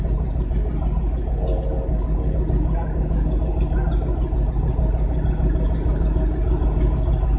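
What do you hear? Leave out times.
A vehicle engine idling steadily close by, a constant low rumble.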